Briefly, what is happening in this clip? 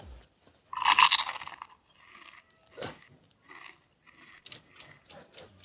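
A person biting and chewing fresh raw leaves with the mouth close to the microphone.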